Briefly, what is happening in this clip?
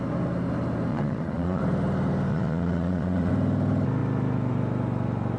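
Harley-Davidson Electra Glide Standard's V-twin engine running on the move, with road and wind noise.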